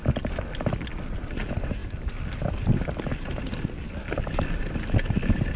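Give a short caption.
Mountain bike descending a rough dirt trail at speed: rapid, irregular clatter and knocks from the tyres and frame over roots and ruts, over a low rumble of wind on the camera microphone that swells and dips with speed.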